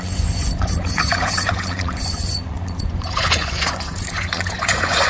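A hooked catfish splashing at the water surface beside a boat as it is brought to a landing net, the splashing building from about halfway in. Under it runs a steady low hum.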